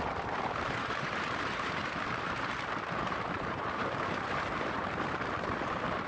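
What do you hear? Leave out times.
Strong mountain wind blasting against the microphone, a loud, unbroken rush of noise.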